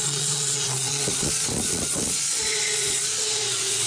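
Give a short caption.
Angle grinder with a wire wheel running steadily against a steel chassis rail, scrubbing off rust.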